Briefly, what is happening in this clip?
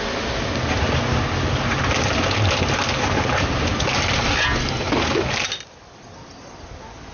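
Scattered light clinks and clatter of dishes and metal utensils being handled.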